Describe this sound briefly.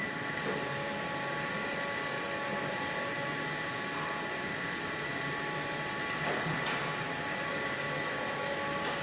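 MillStep PAX6050V2 CNC milling machine running steadily with a whine of several held tones, its spindle-driven end mill cutting a plastic plate and plunging holes at the plate's corners.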